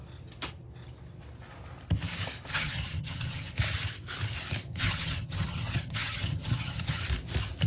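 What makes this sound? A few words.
lint roller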